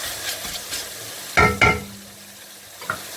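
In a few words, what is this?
frying food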